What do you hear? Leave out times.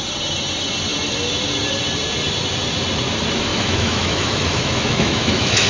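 Yellow-and-red AVG Stadtbahn tram-train pulling away in an underground tunnel station. Its electric drive whines up in pitch as it accelerates and the running noise grows louder.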